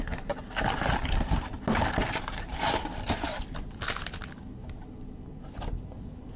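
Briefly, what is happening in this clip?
Foil wrappers of Panini Prizm football card packs being torn open and crinkled by hand.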